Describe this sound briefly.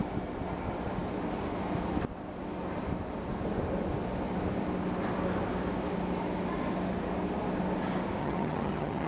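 SMRT East West Line metro train pulling out of a station: wheels rumbling on the track.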